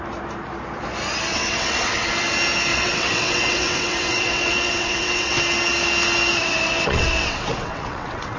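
Rechargeable electric air pump running with a steady whine as it inflates an air mattress, starting about half a second in. About six and a half seconds in there is a loud thump and the pump cuts out: its battery has gone flat.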